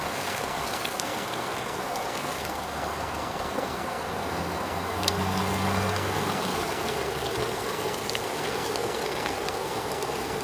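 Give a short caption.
A steel ladle and aluminium pot clanking.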